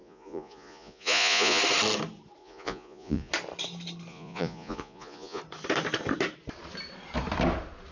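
Ryobi ONE+ cordless drill driving a screw home, one steady whir lasting about a second. Light clicks and knocks follow.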